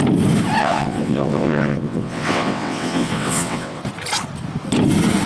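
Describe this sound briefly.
BMX bike riding back and forth on a mini ramp: tyres rolling over the ramp surface, with repeated knocks and thuds from landings and the bike's parts rattling.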